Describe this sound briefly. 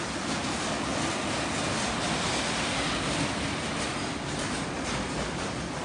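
Electric locomotive and a train of flat wagons loaded with lorries passing by.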